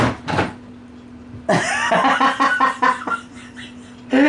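A woman's loud outburst of laughter, a shrill cry breaking into rapid pulses of laughing, with a short sharp sound at the very start and one more laughing burst near the end.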